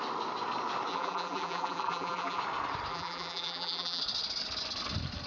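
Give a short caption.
Small live-steam garden-railway locomotive running with a train, a fast hissing chuff with the coaches' wheels rattling on the track; it swells as the train passes close and fades as it runs off.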